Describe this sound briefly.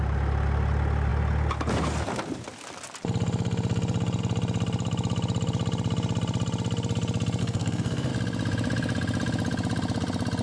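A heavy vehicle's engine running steadily, loud and rumbling.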